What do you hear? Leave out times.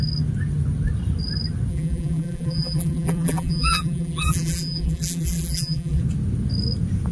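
Outdoor ambience.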